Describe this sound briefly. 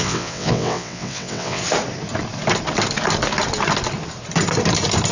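Food-preparation sounds: irregular clattering, knocking and handling of utensils and dishes, with some water, louder in spells.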